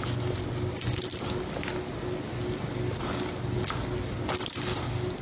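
Spoon stirring thick cheese soup in a pot: soft squelches and a few light clicks, over a steady low hum.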